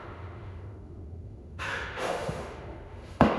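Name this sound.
body impact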